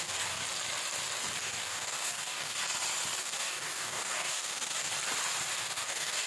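Noodles, vegetables and sauces sizzling in a hot pan while they are stirred and tossed together: a steady hiss that swells a few times.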